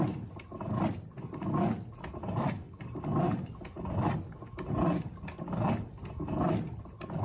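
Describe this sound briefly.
Electrolux Turbo Acqua Jet 15.2 kg direct-drive top-loading washing machine in its agitation stage.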